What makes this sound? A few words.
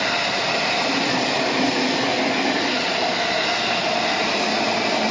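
level crossing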